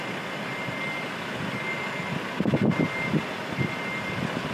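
A reversing alarm beeping, a single high tone about once a second, from the construction work at the building. A cluster of heavy bangs about halfway through is the loudest sound.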